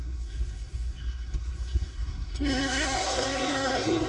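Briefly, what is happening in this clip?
Norfolk Southern diesel freight locomotive sounding its multi-note air horn in a series of long blasts for a grade crossing, over the low rumble of the train.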